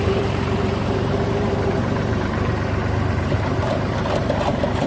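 Zetor 3511 tractor's three-cylinder diesel engine running steadily as the tractor drives along, with a few sharp knocks about three and a half to four and a half seconds in.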